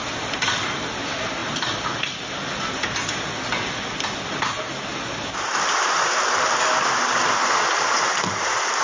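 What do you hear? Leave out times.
Hail and heavy rain pelting down in a dense, steady rush, with scattered sharp ticks of hailstones striking.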